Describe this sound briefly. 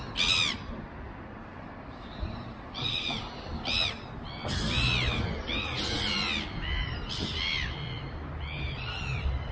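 Birds calling.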